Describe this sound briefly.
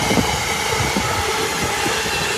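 A Class 66 diesel locomotive with a two-stroke EMD V12 passes hauling a long container freight train.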